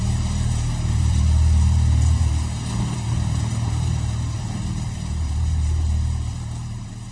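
A low, steady engine idling, its rumble swelling twice.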